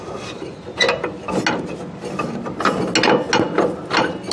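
Metal brake shoe assembly clinking and knocking against the tractor's hub and frame as it is worked into place by hand: irregular sharp clicks and clanks, one about a second in and a quick cluster in the second half.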